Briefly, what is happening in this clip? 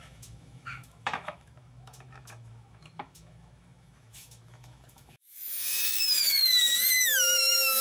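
Handheld trim router running and cutting along a straightedge across a plywood panel, its high whine dipping and rising as the bit takes the load.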